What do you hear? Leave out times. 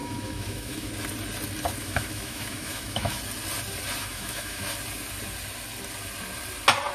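Stewing beef sizzling as it browns in hot olive oil with soft onions in a pot.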